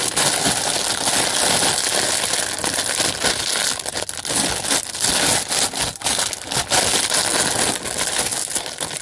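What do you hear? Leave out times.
Packaging crinkling and crackling continuously as a parcel is unwrapped by hand.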